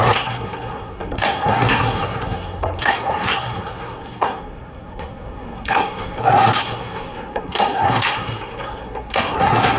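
Recoil pull starter of a Honda GX engine being yanked repeatedly, each pull a short whirr of rope and engine turning over and often followed by the rope rewinding. The engine cranks without catching or running; it is being checked for missing spark.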